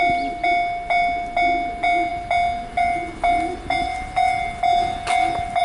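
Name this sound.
level crossing bell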